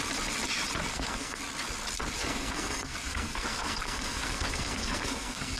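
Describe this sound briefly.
Mountain bike riding fast down a dirt and gravel trail: tyres rolling over loose dirt and wind buffeting the camera's microphone, with the bike rattling and knocking over bumps.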